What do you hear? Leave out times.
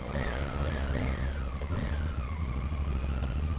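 Honda Africa Twin's parallel-twin engine running under way on a dirt road, its pitch rising and falling with throttle and gear changes.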